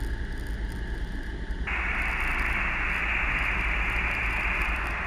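Steady hiss over a light aircraft's headset intercom and radio audio, with a low hum underneath; the hiss steps up clearly louder about one and a half seconds in and holds.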